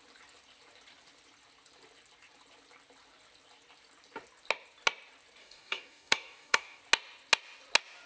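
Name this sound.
wood striking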